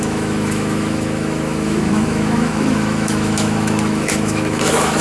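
Steady low hum of a running motor, holding one even pitch. A few light clicks and rustles of soil and plastic being handled come in the second half.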